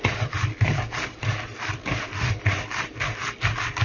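Hands in disposable gloves kneading and slapping minced meat in a plastic bowl: a rhythmic run of rubbing strokes, each with a soft thud, about three to four a second.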